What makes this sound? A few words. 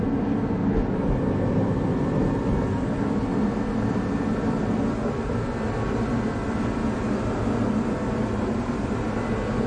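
hammer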